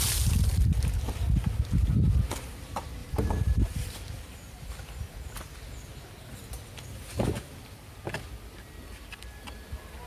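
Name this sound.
potting soil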